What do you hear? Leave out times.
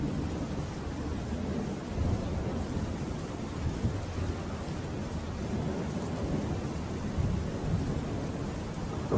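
Steady rain with rolling thunder.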